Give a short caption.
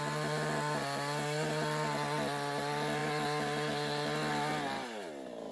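Two-stroke petrol chainsaw running at high revs as it cuts through a felled tree trunk.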